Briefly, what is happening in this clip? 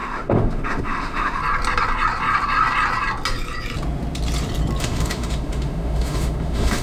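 Metal spoon scraping and clinking against a ceramic bowl as a thick chili-paste sauce is stirred.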